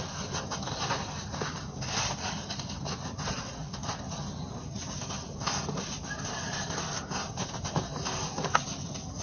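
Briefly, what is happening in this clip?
Chunks of dry red dirt crushed and crumbled by hand in a plastic tub: a steady run of gritty crackles and crunches as lumps break and powder sifts down.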